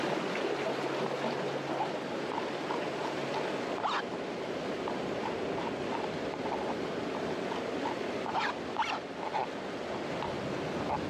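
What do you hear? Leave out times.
Steady wash of sea surf breaking on the shore, with a few scattered sharp clicks or knocks.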